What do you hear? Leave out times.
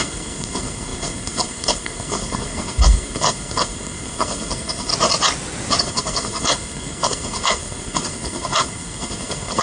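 TWSBI fountain pen nib scratching faintly on paper in short, irregular strokes as ink lines are drawn.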